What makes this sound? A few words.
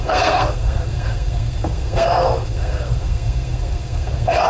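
breathing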